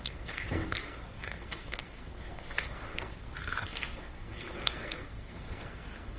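A person chewing and biting meat off caribou ribs close to the microphone, with irregular small clicks.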